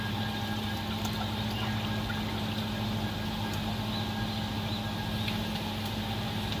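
A steady low mechanical hum, like a motor or fan running, over a constant hiss, with a few faint light clicks.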